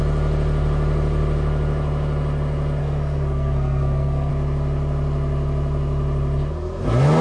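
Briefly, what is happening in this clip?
Toyota Tundra's twin-turbo V6 breathing through a CORSA 3-inch cat-back exhaust. It fires up with a short surge of revs, settles into a steady idle.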